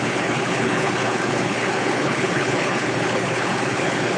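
A.O. Smith Legend 2000 commercial boiler firing: the combustion blower and gas burner running with a steady, even rushing noise.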